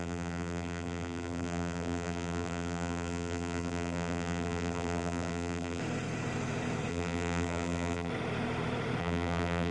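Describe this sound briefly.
John Deere 5305 tractor's diesel engine running steadily under load, driving a rotavator through wet paddy mud.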